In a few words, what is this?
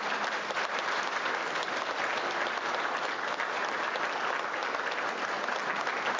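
applause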